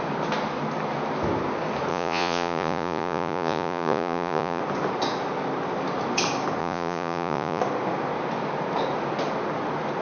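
Dry-erase marker scratching and squeaking in short strokes on a whiteboard as words are written, over steady background room noise.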